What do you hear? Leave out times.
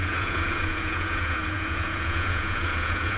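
Dirt bike engine running at a steady cruise along a gravel track, its pitch wavering slightly with the throttle.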